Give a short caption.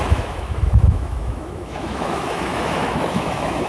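Small waves breaking and washing up a sandy beach.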